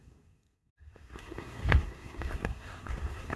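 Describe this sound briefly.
A hiker walking a trail of wet dead leaves, boots crunching and scuffing with each step, with uneven low thumps and rumbles on the microphone.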